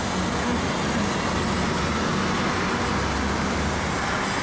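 Steady city traffic noise: a constant rumble and hiss of road traffic.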